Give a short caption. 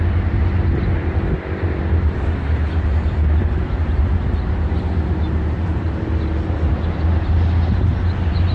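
Outdoor city ambience: a steady low rumble of distant traffic, with no siren tone sounding.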